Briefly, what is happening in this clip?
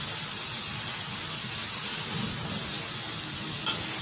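Bottle gourd strips frying in a nonstick pan: a steady sizzle, with a few sharp clicks as the vegetables are stirred.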